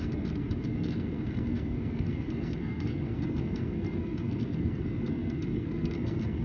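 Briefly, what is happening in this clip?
Cabin noise inside a Boeing 737-800 taxiing, heard from a seat over the wing: the steady low rumble of its CFM56-7B turbofan engines at taxi power, with a faint steady high tone above it.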